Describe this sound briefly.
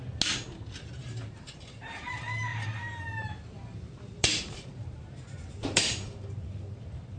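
Hand forging of red-hot leaf-spring steel on an anvil.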